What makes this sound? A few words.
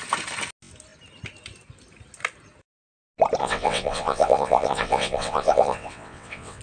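water pouring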